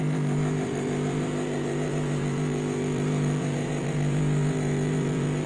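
Double-ended bench grinder with a wire wheel and a buffing wheel running unloaded: a steady electric motor hum with no grinding or brushing against metal.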